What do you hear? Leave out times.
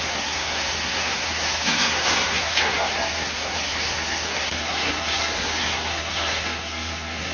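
Fire engine diesel engines running steadily, a constant low drone under a wash of noise, with a few short knocks and clatters.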